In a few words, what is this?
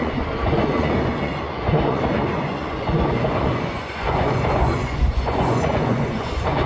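freight train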